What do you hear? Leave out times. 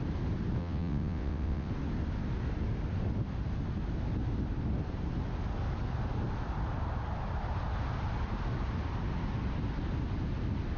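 Steady road and wind noise of a car travelling at highway speed on wet pavement, tyres hissing over the wet road.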